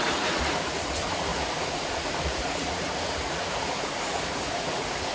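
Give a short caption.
Small forest stream splashing over rocks in little cascades.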